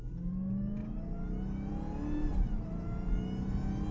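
Dodge Hellcat's supercharged 6.2-litre Hemi V8 revving up hard through a Legmaker cold air intake, its supercharger whine climbing in pitch with engine speed. The pitch dips briefly about two and a half seconds in, then climbs again.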